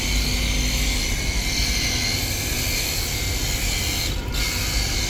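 Cordless pressure washer's small electric pump running steadily while the gun sprays water, with a steady hiss from the jet. It breaks off for a moment about four seconds in.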